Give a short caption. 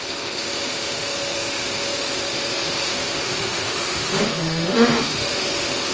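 Vacuum cleaner running steadily with a constant whine as its hose nozzle is worked over fabric sofa upholstery.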